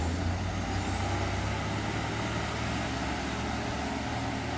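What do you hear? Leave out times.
Loaded Iveco dump truck's diesel engine running steadily as it pulls away, slowly fading.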